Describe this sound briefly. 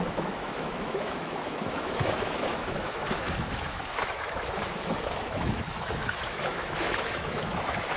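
Fast whitewater river current rushing and splashing around a canoe's bow, with wind buffeting the microphone in a low rumble.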